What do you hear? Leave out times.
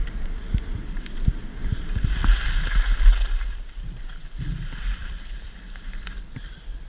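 Skis sliding over packed piste snow, with wind rumbling on the camera's microphone and short knocks from bumps in the run.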